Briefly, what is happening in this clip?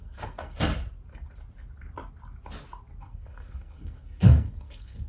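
A Shiba Inu's wet mouth noises: scattered smacks, licks and chewing sounds at irregular intervals, about five of them louder than the rest.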